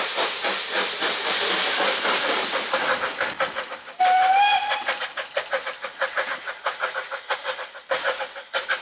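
Steam tank locomotive working a train away, its exhaust beating in a steady rhythm of several chuffs a second with steam hiss. A short whistle blast sounds a little over four seconds in, and the chuffing fades toward the end as the train draws away.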